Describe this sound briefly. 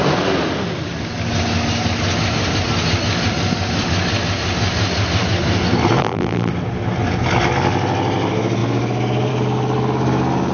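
The 455 cubic inch big-block V8 of a 1968 Oldsmobile Cutlass, fitted with headers and a Holley four-barrel carburettor, running at idle, heard from the open engine bay.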